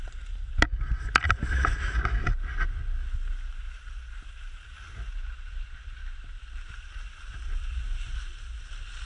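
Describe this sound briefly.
Wind rumbling on the microphone of a GoPro held low on a ski pole during a downhill ski run, with a steady hiss of skis sliding over snow.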